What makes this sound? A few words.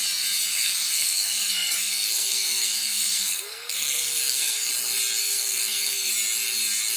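power tools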